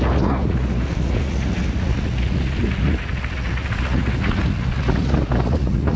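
Wind buffeting a helmet-mounted camera's microphone on a fast mountain-bike descent, with scattered crunching and rattling from tyres on a loose gravel trail.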